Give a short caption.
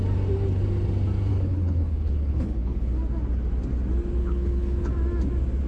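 Engine and road noise heard from inside a moving SUV's cabin.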